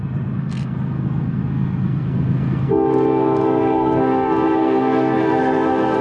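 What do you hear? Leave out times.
A freight train approaches with a low rumble that builds steadily, after two loud rushing swells of noise.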